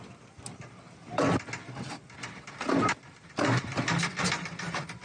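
Hard plastic headlight housings and car parts being handled and put down: scattered knocks and rattles, with three louder knocks about one and a half, two and a half and three and a half seconds in.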